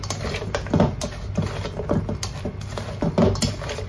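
A spoon stirring mayonnaise-coated tofu cubes in a stainless-steel bowl: irregular scrapes and clacks against the bowl with wet squelching. A steady low hum runs underneath.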